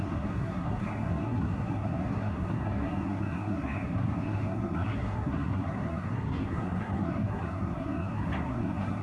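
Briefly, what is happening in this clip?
Steady low rumble of airport apron and terminal noise heard through window glass, with a faint steady whine above it and a few light clicks late on.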